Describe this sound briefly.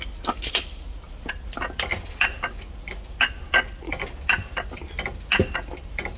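Irregular metal clicks and clinks while a water pump is being assembled.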